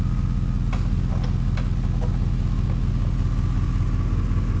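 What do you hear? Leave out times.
Pickup truck engine idling steadily, a low, even hum.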